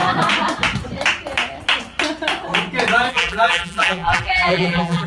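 A small audience claps by hand, with scattered, irregular claps, while people talk over the clapping.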